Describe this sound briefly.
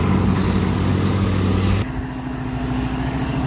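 Truck engines running steadily.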